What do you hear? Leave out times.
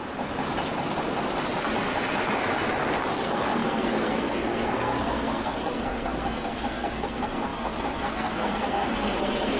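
A vehicle driving along a snow-covered street.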